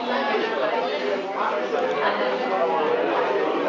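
Indistinct chatter of many people talking at once, a steady murmur of overlapping voices with no single speaker standing out.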